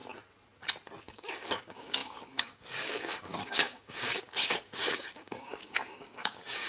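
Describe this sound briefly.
Close-miked wet chewing and lip smacks of braised beef bone marrow, with several longer slurps as marrow is sucked out of the hollow bone segments.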